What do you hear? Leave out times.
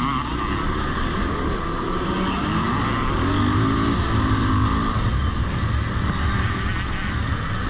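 Vintage motocross motorcycle engine heard close up from a camera mounted on the bike, revving up and down repeatedly as it is ridden hard on a dirt track, with the engines of the other bikes in the pack mixed in.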